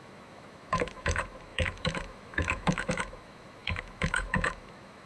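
Typing keystrokes: about a dozen sharp, unevenly spaced key clicks, then one louder stroke at the very end.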